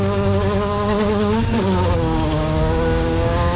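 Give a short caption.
Class 10 off-road race car's engine, heard from the cockpit, running hard and revving up and dropping back again and again as the car drives the dirt course.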